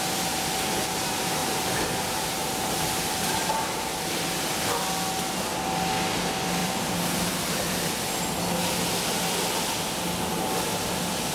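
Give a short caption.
Machinery of an aluminium cookware production line running: a steady mechanical din with a constant low hum and a steady higher whine.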